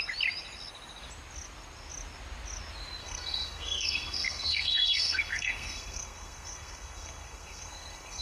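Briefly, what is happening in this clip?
Wild birds singing in a morning chorus.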